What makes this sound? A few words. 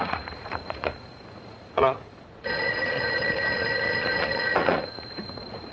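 telephone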